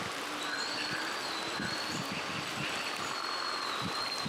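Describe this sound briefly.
Hand squishing and kneading minced-mutton vada dough in a steel bowl, with irregular soft squelches, over outdoor ambience.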